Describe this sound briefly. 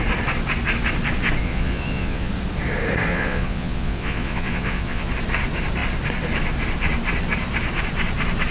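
A foam dauber tapping and scrubbing acrylic paint onto hardboard in rapid light dabs.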